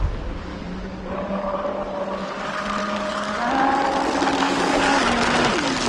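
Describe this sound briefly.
Scratch-built RC speed boat's 8S brushless electric motor, driving a surface prop and running at speed, makes a steady whine with a hiss of water spray. The sound fades as the boat moves away.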